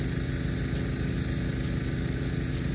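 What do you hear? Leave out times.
Irrigation pumps running steadily with a constant pitched hum, under the hiss of water jetting from a Nelson P150 big gun sprinkler.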